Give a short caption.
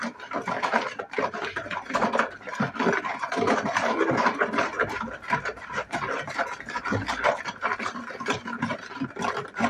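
Wire balloon whisk beating a liquid cake mixture of milk, yogurt, oil and melted butter by hand in a plastic bowl: a quick, continuous scraping and clattering of the wires against the bowl.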